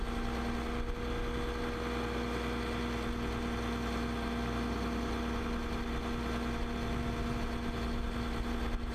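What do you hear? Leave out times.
Truck engine idling steadily with a constant hum, powering the hydraulics of an Altec AA755L aerial bucket boom as it swings and lowers.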